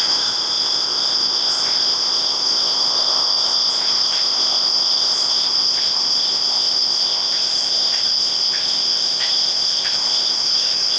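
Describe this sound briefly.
Insect chorus of crickets or katydids in woodland.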